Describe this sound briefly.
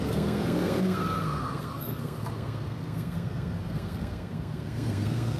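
Road traffic: vehicles passing by over a steady engine hum and road noise.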